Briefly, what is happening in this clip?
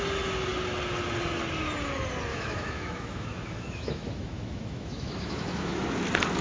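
Electric hand mixer whirring at high speed as it whips butter and condensed milk into buttercream in a glass bowl.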